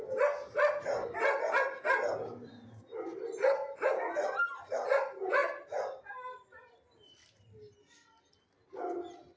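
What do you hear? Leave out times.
Dogs barking in a shelter kennel.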